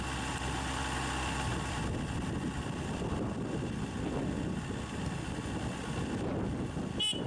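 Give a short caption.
Kawasaki Balius-II's 250 cc inline-four running through its stock exhaust.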